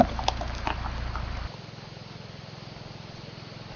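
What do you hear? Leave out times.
A car moving slowly over a rough gravel track.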